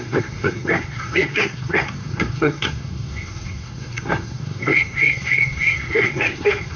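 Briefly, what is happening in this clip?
Domestic waterfowl calling in quick runs of short honks, several runs with pauses between them.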